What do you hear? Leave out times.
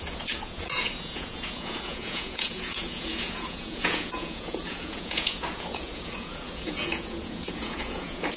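Metal spoon and fork clinking and scraping against a ceramic bowl during a meal.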